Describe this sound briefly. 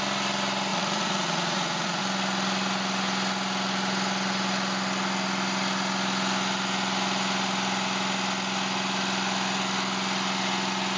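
A Detroit Diesel 6V92 two-stroke V6 diesel in a Flxible Metro transit bus runs steadily at raised speed.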